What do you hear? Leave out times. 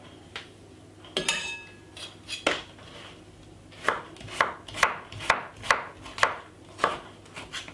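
Kitchen knife chopping white onion on a wooden cutting board: sharp knocks of the blade hitting the board.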